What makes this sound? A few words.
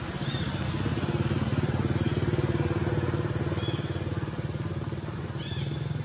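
motorcycle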